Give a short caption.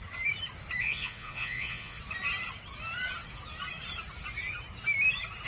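A dense chorus of many small birds, with short, overlapping chirps and twitters.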